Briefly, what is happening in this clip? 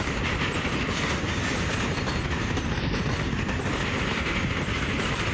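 Loaded BOXN open goods wagons rolling past at close range: a loud, steady rumble with the clickety-clack of wheels over the rail joints.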